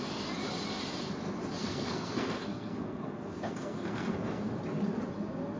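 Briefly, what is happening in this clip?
Tram running with a steady rolling rumble.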